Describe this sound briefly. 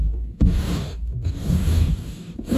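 Snow brush sweeping snow off a car's windshield, heard from inside the car.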